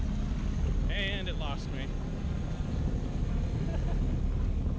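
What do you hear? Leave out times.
Jet ski engine running steadily, with wind noise on the microphone.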